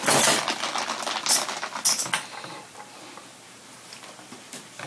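A plastic utensil clicking and scraping against a plastic plate as rice is scooped: one sharp click just after the start, then about two seconds of light scrapes and taps.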